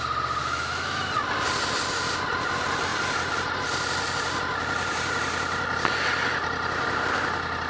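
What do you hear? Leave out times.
Honda VFR800's V4 engine running at low car-park speed, its revs climbing in steps and dropping back several times. Wind noise over the helmet-mounted microphone runs underneath throughout.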